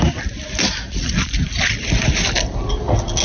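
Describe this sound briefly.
Taro leaf stalks being snapped and their fibrous outer skin peeled off by hand: a string of sharp snaps among several longer tearing rips that drop in pitch as the strips pull away.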